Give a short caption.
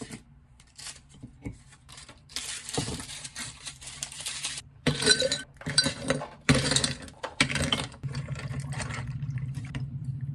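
Plastic food trays rustling and crinkling, with light taps and clinks of dishes and glass on a stone countertop, in two busy stretches.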